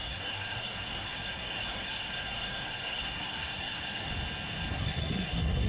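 A low, distant rumble that swells louder about four to five seconds in, over faint steady high-pitched tones.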